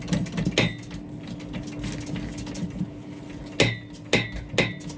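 Hydraulic floor jack being pumped by its long steel handle to lift a boat trailer: sharp metallic clanks with a ringing note, about two a second near the end, over a steady low hum.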